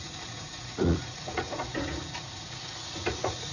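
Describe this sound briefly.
Electric raclette grill sizzling steadily as slices of raclette cheese heat in its small pans under the element.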